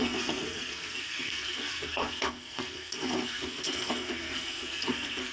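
Chunks of mutton fat frying in oil and spice paste in a metal kadai, sizzling steadily while a spatula stirs them, with several sharp scrapes and clacks of the spatula against the pan. The sound cuts off suddenly near the end.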